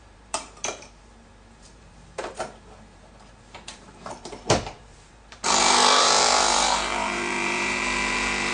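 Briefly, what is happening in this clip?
A few light glass clinks and knocks as small glass cups are set on the counter.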